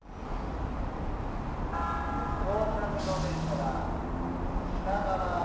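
Keikyu 1000-series electric train sounding its warning horn, a chord of steady tones lasting about a second, beginning about one and a half seconds in, over the low rumble of the approaching train. A short hiss follows right after the horn.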